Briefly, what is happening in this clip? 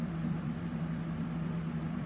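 Steady low hum with a light hiss underneath, holding the same throughout.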